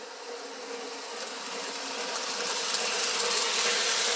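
Lionel O-gauge model trains running on three-rail track: a steady electric buzzing hum with wheels rumbling over the rails, growing louder as a train rushes past close by about three seconds in.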